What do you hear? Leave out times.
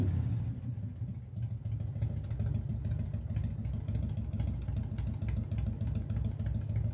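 Motorcycle exhaust through baffled dual pipes.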